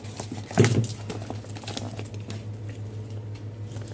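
Paper and cardboard being handled: a folded paper leaflet rustles and crinkles as it is pulled from a cardboard box, with a dull knock about a second in, over a steady low hum.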